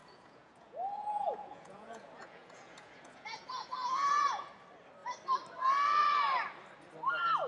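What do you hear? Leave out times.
Large sports-hall ambience with people calling out and shouting at a distance.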